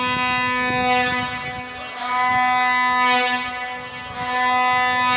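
A horn blown in one long steady note, held for about five and a half seconds with slight swells in loudness, over a low rumble.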